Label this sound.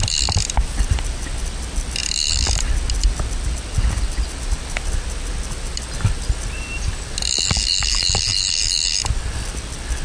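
fishing reel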